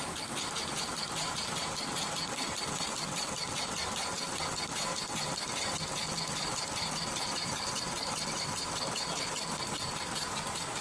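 Richpeace automatic sewing machine running steadily as it sews a zigzag stitch, the needle strokes making a rapid, even ticking over a steady mechanical hum.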